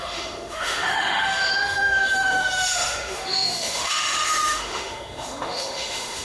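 A rooster crowing: one long call of about two seconds, starting about half a second in and dipping in pitch at its end. A sharp knock follows about three and a half seconds in.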